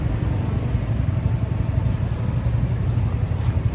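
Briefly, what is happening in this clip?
Honda CB1100RS's air-cooled inline-four engine idling steadily, a low even exhaust note with no revving.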